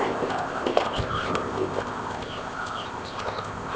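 Small birds give a few short, high chirps over a faint murmur of people.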